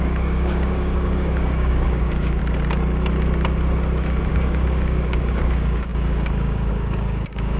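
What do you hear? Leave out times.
Small motorcycle engine running steadily while riding.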